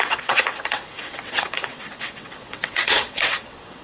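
A stamp being pressed onto a paper page: light handling clicks and rustles, then two sharp knocks about three seconds in as the stamp comes down.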